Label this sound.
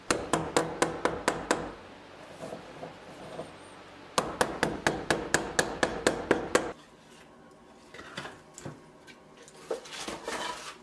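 wood stove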